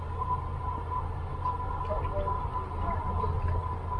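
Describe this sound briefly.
A narrowboat's engine runs slowly with a low, steady hum under water pouring and splashing around the boat.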